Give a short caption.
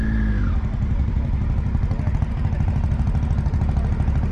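Triumph Tiger 955i's three-cylinder engine running, heard from on board while riding.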